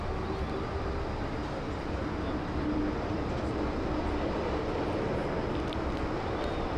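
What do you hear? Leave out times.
MTR M-train (Metro-Cammell electric multiple unit) accelerating away from a station.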